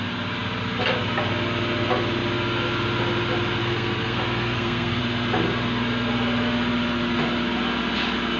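Ship's engine-room machinery running: a steady, loud drone with several low held tones, with a few faint clicks over it.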